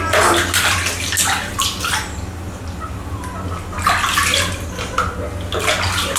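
Water splashing and sloshing in a plastic washbasin as hands wash a baby monkey, in irregular bursts.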